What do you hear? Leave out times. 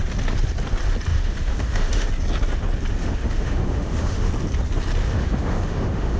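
Wind buffeting a camera microphone as an enduro mountain bike descends a dry dirt trail, over a steady rumble of tyres on dirt. Frequent small clicks and rattles come from the bike over rough ground.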